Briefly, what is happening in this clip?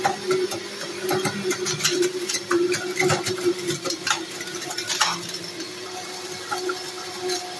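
AICOOK electric juicer motor running with a steady hum while fresh aglione garlic cloves are pushed down the chute and shredded, with many irregular clicks and rattles as the cloves hit the spinning blade.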